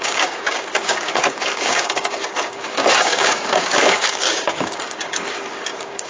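Clear plastic bag and cardboard packing of a plastic model kit being handled: irregular crinkling and rustling with scattered light clicks, busiest around the middle, over a faint steady hum.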